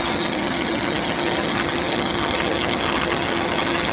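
Dog food production line machinery running steadily: electric motors and a belt-driven rotating perforated drum, giving an even mechanical din with a steady low hum and a thin high whine.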